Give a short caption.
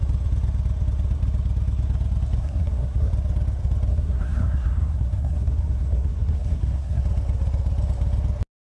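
Motorcycle engine running at low speed, a steady low sound.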